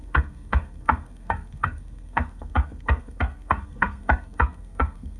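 A kururin stick toy knocking against a hard tabletop again and again as it is flipped and landed, about fifteen sharp knocks at roughly three a second. They stop about five seconds in.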